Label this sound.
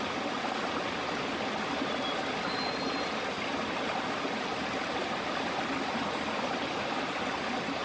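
stream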